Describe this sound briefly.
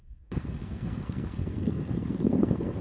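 Loaded touring bicycle rolling along a paved path.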